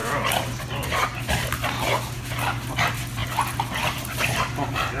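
A dog panting and scuffling while tugging on a ball-on-rope toy, a run of short irregular huffs and scrapes, over a steady low hum.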